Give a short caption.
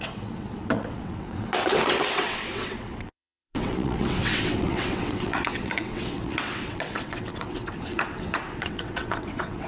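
Ratcheting spanner clicking in quick runs on a nut at the car horn's mounting bracket, over a steady low hum.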